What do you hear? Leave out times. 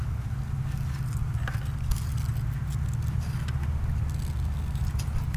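Steady low hum of an idling engine.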